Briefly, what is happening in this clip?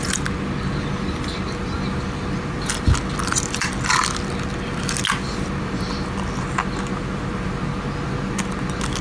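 Raw eggs cracked into a glazed bowl and their shells crushed by hand.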